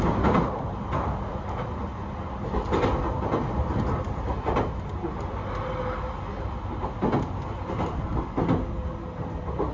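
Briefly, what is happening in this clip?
JR East E721 series electric train heard from inside the carriage, its wheels clicking over rail joints over a steady running rumble.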